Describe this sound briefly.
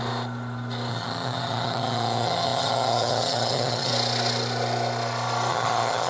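Wood lathe running with a steady motor hum while a turning tool cuts a spinning wooden knob blank, giving a rough scraping hiss.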